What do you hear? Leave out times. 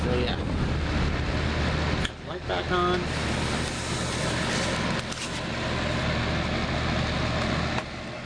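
Patton HF-50 electric fan heater running on its high heat setting: a steady rush of air from its fan with a low motor hum.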